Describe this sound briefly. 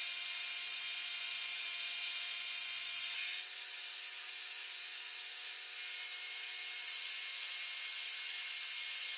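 Metal lathe running and turning a small metal part in its chuck: a steady machine whine with many steady tones, heard in several short takes that start and stop abruptly.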